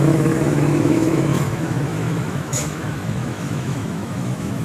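A motor engine droning steadily, easing off slightly, with a brief sharp click about three seconds in.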